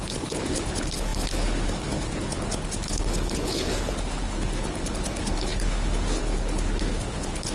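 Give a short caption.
Hairdressing scissors snipping short hair: faint, quick, irregular clicks throughout.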